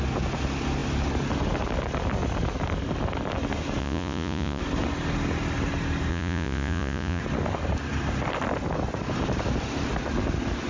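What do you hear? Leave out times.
ATV engine running steadily while riding a gravel road, with heavy wind buffeting on the microphone and scattered knocks from stones and bumps under the tyres.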